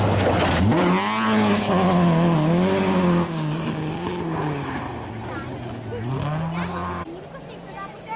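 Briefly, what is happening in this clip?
A rally car's engine revved hard on a gravel stage, its note climbing and dropping again and again through gear changes and lifts.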